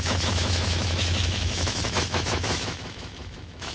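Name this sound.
rattle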